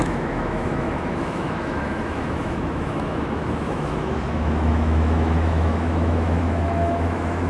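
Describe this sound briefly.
Two sharp clicks over steady outdoor background noise.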